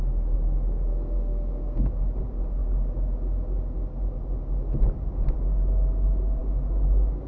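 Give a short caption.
Car cabin noise while driving slowly, recorded from inside: a steady low rumble of engine and tyres with occasional sharp knocks.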